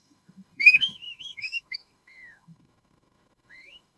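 A man whistling an imitation of the spotted babbler's call: a quick warbling phrase about a second in, then two faint upward-sliding notes, the last near the end.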